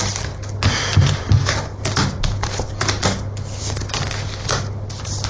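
Tarot cards being shuffled and handled: a scatter of soft, irregular flicks and clicks over a steady low hum.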